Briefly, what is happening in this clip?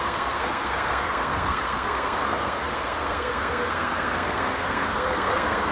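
Steady outdoor background noise: a constant hiss over a low rumble, with no bell or train.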